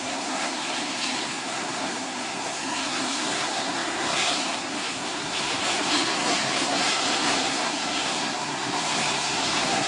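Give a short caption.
Shielded metal arc (stick) welding: the electrode's arc crackling and hissing steadily, over a steady low machine hum.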